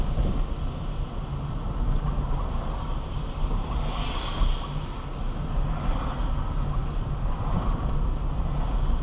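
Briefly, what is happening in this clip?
A car driving on a wet road, heard from inside the cabin: a steady low engine and road rumble with tyre hiss, swelling briefly a few times.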